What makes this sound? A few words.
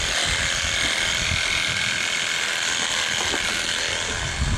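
electric motor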